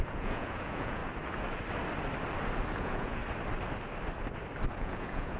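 Wind buffeting the microphone of a rider's helmet camera at a gallop: a loud, uneven rushing and rumbling.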